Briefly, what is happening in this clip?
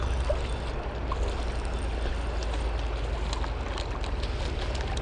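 Steady rush of spillway water with low wind rumble on the microphone.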